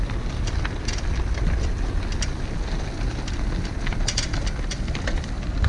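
Bicycle rolling over a gravel path: tyres crunching, with scattered small clicks and rattles over a steady low rumble.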